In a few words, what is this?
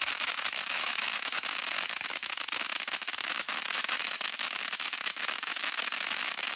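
firework fountain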